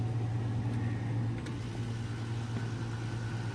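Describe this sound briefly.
Petrol pump dispenser motor humming steadily while fuel runs through the nozzle into a motorcycle's tank, with a few light clicks.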